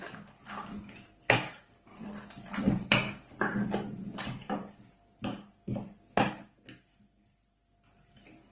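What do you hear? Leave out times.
A wooden spoon stirring chopped vegetables in kefir in a stainless steel saucepan: irregular knocks and scrapes of the spoon against the pot, with wet sloshing of the mix.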